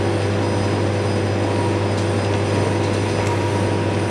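Steady low machine hum: a deep drone with a few fainter, higher steady tones.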